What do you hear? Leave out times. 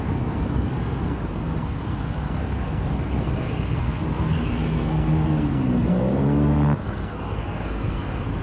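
Steady noise of busy multi-lane road traffic, cars and motorcycles passing.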